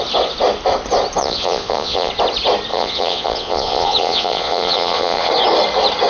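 Steam locomotive chuffing at about five beats a second, the beats running closer together and blurring in the second half. Birds chirp over it.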